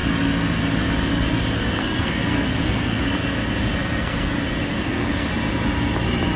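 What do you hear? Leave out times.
Fiori D90 SW water truck's diesel engine running steadily as the truck drives, with the hiss of water spraying from its spray bar and cannon.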